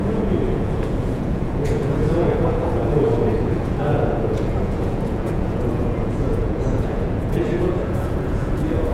Nearly no one is waiting, but at least some are in this empty lobby of the airport, close to the entrance of Terminal 1, B. A man is asking for money, he asked me already at the main train station in Frankfurt and at the train station of the airport (hear there), now the securities recognise him and tell him to leave. Arount 3:40. They are whisteling, "Guten Tag der Herr, was machen Sie" "Nix".
Hessen, Deutschland, 24 April 2020, ~18:00